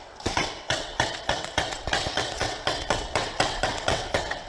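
Running footsteps on grass and dry leaves, an even beat of about four strides a second.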